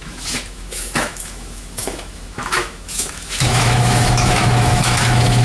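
Light clicks and clatter of items being handled. About two thirds of the way in, a screw-drive garage door opener starts up and runs with a steady hum, raising the door.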